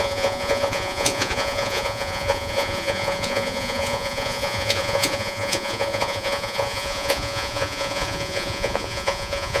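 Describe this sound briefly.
Firewood crackling and popping in a Shinpo Romantical wood stove: a dense, irregular run of sharp snaps over a steady faint tone.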